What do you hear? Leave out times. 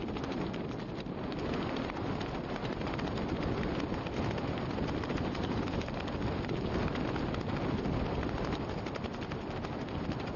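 Wind and choppy harbour water heard through a GoPro Hero 2 camera's microphone: a loud, steady low rushing with many small irregular knocks.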